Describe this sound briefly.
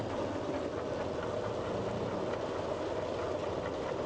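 A steady mechanical drone with a low hum, like a motor running continuously.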